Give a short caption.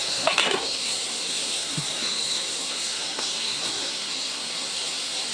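Home cooking over a wood fire: a steady hiss of boiling water and cooking under a constant high-pitched drone.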